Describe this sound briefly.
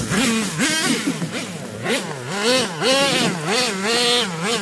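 Traxxas T-Maxx's TRX 3.3 nitro two-stroke engine running and revving, its pitch rising and falling as the throttle is worked.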